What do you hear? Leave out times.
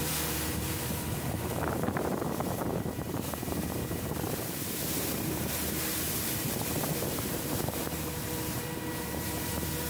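Twin Yuchai marine diesel engines of a small steel boat running steadily under way, with wind buffeting the microphone.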